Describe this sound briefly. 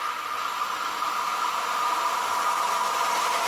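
East German V 100 diesel locomotive running light, approaching and passing close by.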